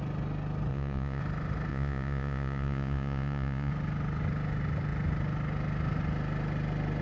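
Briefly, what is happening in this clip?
Champion 4500-watt dual fuel inverter generator's single-cylinder engine running steadily on propane, a constant hum.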